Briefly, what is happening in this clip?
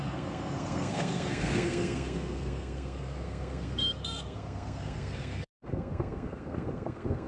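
Highway traffic.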